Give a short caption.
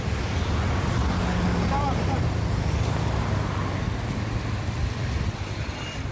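Outdoor street noise: a steady low rumble of road traffic and idling vehicles.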